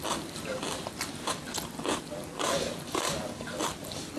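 Close-miked chewing of raw jengkol beans, with sharp crisp crunches about twice a second.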